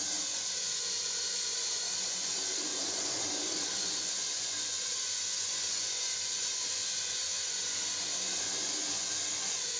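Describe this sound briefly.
Motors and propellers of a WLtoys V262 quadcopter running in flight: a steady, high-pitched electric whine and hiss.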